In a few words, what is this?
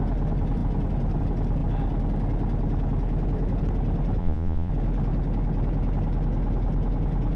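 boat engine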